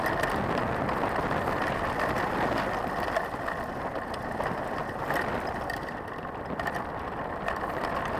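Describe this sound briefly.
Trek 4900 mountain bike rolling over a gravel forest road, heard close from the handlebars: a steady rumble and rattle of tyres on gravel and the bike shaking, with a few sharp knocks from bumps.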